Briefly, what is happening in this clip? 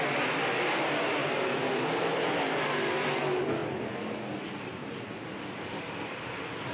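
Dirt late model race cars' V8 engines running hard around a dirt oval.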